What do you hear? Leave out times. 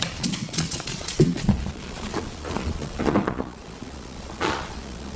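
Irregular soft thuds and rustling as two pets wrestle against each other on a fabric sofa.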